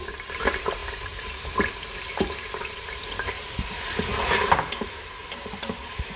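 Chopped red onion hitting hot avocado oil in an Instant Pot's stainless-steel inner pot on the sauté setting and sizzling, with a wooden spoon knocking and scraping as it pushes the onion out of a glass bowl. The sizzle swells about four seconds in, and the spoon starts stirring the onion in the pot near the end.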